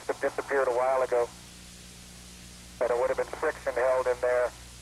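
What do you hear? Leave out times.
Voices talking over a narrow, tinny space-to-ground radio link, in short exchanges with gaps, over a steady low hum.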